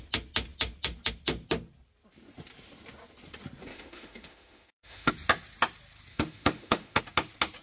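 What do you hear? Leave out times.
Hammer striking bamboo.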